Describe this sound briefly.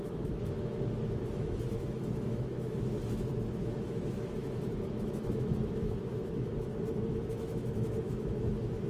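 Steady road and tyre noise inside the cabin of a Tesla Model 3, an electric car, driving on a rain-wet road.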